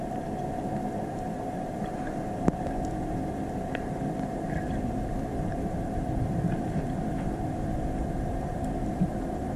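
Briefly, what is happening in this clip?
Sea heard underwater.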